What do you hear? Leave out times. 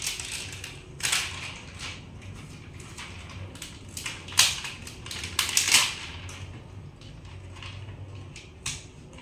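Irregular small clicks, crinkles and taps from sticker sheets being handled and stickers pressed onto cabinet doors, with a few louder clicks scattered through.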